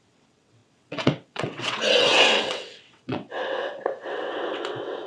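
Steam iron picked up and set down on the fabric with a knock about a second in, then hissing as it presses the turned-up hem of a knit t-shirt, with a second knock about halfway through and a steadier hiss as it moves along the fold.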